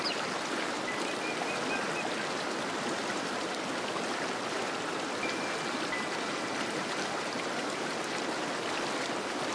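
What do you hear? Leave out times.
Steady rush of a running stream with small birds calling over it.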